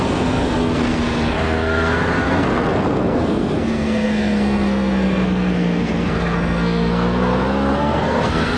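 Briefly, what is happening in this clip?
Racing superbike engine under hard riding through a lap. The revs drop and climb again several times as the bike brakes into corners and accelerates out, over heavy wind rush on the onboard microphone.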